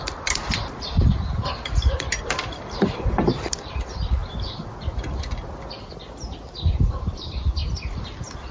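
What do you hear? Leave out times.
Small clicks and taps of hands handling finned aluminium CPU heatsinks and wires of a thermoelectric generator module.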